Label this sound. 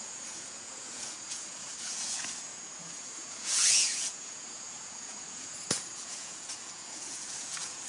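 tarp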